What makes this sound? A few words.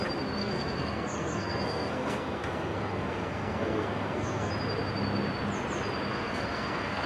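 steam locomotive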